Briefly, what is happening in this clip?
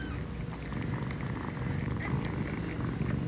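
Siberian mother cat purring steadily while tending her newborn kittens.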